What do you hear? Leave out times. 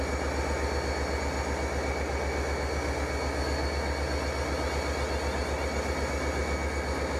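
A London Midland Class 350 Desiro electric multiple unit passes slowly, with a steady hum and whine from its traction equipment.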